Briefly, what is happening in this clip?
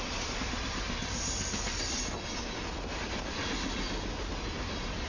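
Freight cars rolling past at speed: a steady, loud rumble of steel wheels on the rails, with a few brief high wheel squeals.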